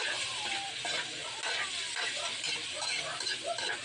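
Chicken pieces sizzling in a wok while a spatula stirs them, knocking and scraping against the pan several times.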